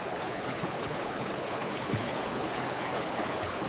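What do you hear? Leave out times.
Fast-flowing river water rushing steadily.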